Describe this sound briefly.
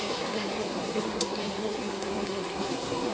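Turtle tank's water filter running: a steady motor hum under a constant sound of moving water, with a few faint ticks.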